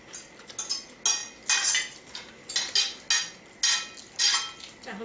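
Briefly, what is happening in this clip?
Forks scraping and clinking on china plates as people eat noodles, in an irregular string of short scrapes.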